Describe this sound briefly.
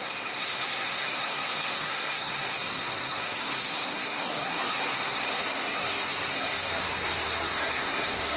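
Steady mechanical drone with a rushing noise and several high, steady whines.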